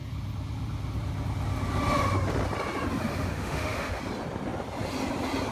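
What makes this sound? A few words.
freight train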